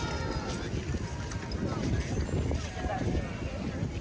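Outdoor boardwalk ambience: indistinct voices of people nearby over the walker's footsteps and a low, uneven rumble.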